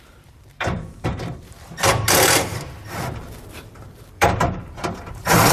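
Cordless impact driver backing self-tapping screws out of an aluminium toolbox cover, in short noisy runs with scraping as the screws pull free; the loudest runs come about one and a half seconds in and again near the end.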